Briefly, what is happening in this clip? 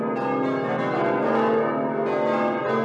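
Full peal of many church bells swinging together, dense overlapping strokes at several pitches without pause, as played through a computer bell-ringing simulator.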